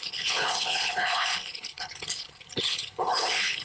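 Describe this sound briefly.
Metal spoon scraping and clinking against a coated wok as fried rice is stirred and turned, in quick irregular strokes.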